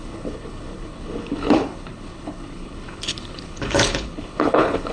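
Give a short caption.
Keys clinking and a cardboard box being handled as it is opened: quiet scraping with a few scattered sharp clicks and knocks.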